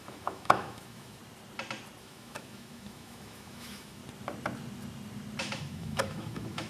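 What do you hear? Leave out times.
Small clicks and taps of a plastic folding-knife handle scale being handled on a workbench.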